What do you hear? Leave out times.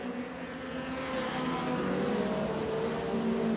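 Dirt-track stock car engines running at speed as a pack laps the oval, a steady buzzing drone whose pitch slowly rises and falls.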